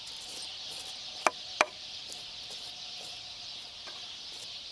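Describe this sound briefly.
Chef's knife knocking and scraping on a wooden cutting board while roasted poblano peppers are cut open and scraped clean: about a dozen sharp taps in scattered clusters, over a steady high background hiss.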